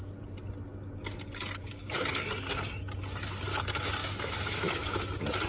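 Paper takeout bag rustling and crinkling as a hand rummages inside it, starting about a second in, over a steady low hum.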